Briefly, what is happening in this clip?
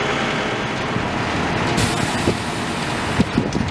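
A hammer driving steel stakes for a curb string line.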